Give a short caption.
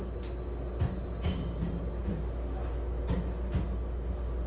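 Taiwan Railways EMU800 electric multiple unit running, heard from inside the driver's cab: a steady rumble of wheels and motors with scattered clicks as the wheels cross rail joints and points.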